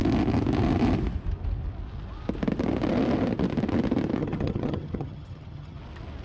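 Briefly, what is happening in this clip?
Tail end of a large aerial fireworks display.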